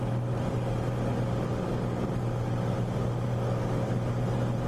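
Cessna 182 Skylane's piston engine and propeller running steadily while climbing out just after takeoff, a constant low hum that stays at one pitch.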